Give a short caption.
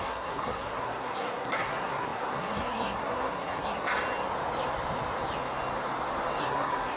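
Distant lorry manoeuvring in a yard: a steady engine hum with a faint reversing alarm beeping on and off. Small birds chirp over it.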